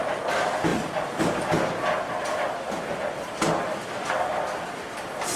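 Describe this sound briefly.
Busy bowling alley: clatter from balls and pins on the surrounding lanes, with several sharp knocks and a murmur of voices.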